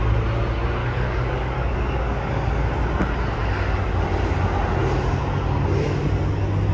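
Triumph Thruxton 1200's 1200 cc parallel-twin engine idling steadily.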